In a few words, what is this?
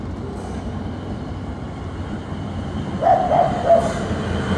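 dog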